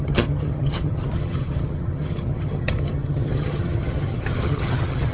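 Semi truck's diesel engine idling, a steady low rumble heard inside the cab. A few sharp clicks and rustles come over it as the cab curtains are pulled closed.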